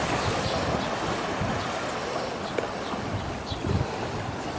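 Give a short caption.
Small waves of a calm bay washing and lapping on a sandy beach: a steady wash of water.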